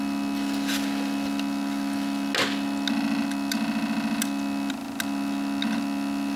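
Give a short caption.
A steady low electrical hum.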